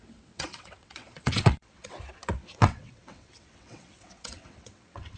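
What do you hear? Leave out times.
Irregular small plastic clicks and knocks from a mobile phone and its parts being handled on a rubber work mat.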